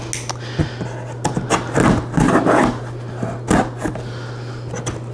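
Box cutter slicing through the packing tape on a cardboard box: a few light clicks, then short scraping rasps of the blade along the taped seam, loudest about two seconds in.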